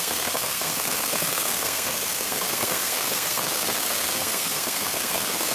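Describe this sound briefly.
Small waterfall pouring down a mossy rock face and splashing onto gravel: a steady, even rush of falling water.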